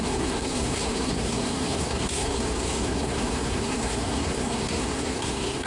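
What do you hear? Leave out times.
Sliced onions frying in hot oil in a steel pressure cooker, a steady sizzling hiss, with a steel spoon clinking and scraping against a steel bowl as ground spices are stirred into water. The sharp clinks come now and then.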